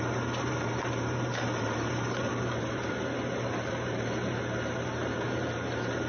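A steady low mechanical hum with a faint hiss, as of a small motor or appliance running, with a few faint ticks.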